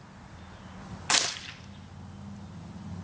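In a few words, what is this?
air rifle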